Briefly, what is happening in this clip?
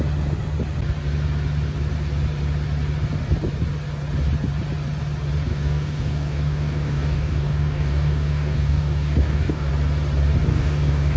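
Komatsu D20P bulldozer's diesel engine running steadily under load while it pushes stones.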